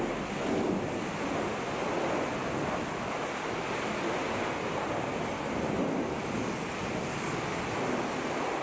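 High-pressure washer jet spraying water over a semi-trailer's steel chassis frame: a loud, steady hiss of spray.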